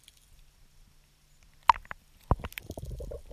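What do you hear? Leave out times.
Sea water sloshing and gurgling around an action camera at the surface, with scattered knocks.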